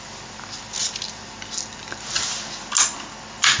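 Computer keyboard being typed on: a few soft taps, then a sharp key press about three seconds in and two more quick presses just before the end, the Ctrl+Z undo shortcut.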